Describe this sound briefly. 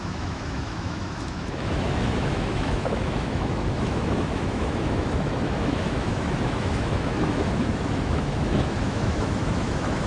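River water rushing over a small rocky rapid, a steady rushing noise with wind on the microphone.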